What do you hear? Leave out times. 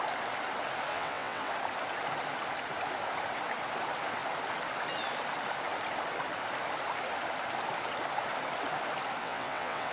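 A mountain stream running steadily with an even rush of water.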